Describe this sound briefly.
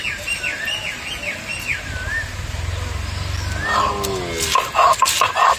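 Small birds singing in warbling, wavering phrases.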